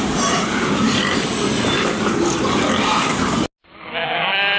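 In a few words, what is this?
pigs and goats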